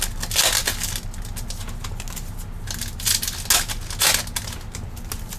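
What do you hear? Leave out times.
Foil trading-card packs being torn open and crinkled by hand: irregular sharp crackles and rustles of the wrappers, with the cards inside being handled.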